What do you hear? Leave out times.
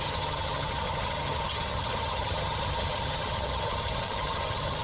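Yanmar AW82 combine harvester's diesel engine running steadily as it takes up the tow line on a broken-down tracked rice cart.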